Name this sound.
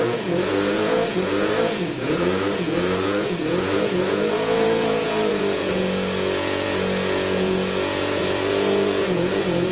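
motorcycle engine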